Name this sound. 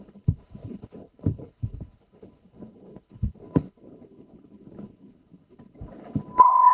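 packaging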